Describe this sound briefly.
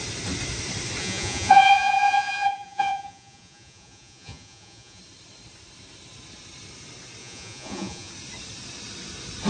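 Steam locomotive: steam hissing.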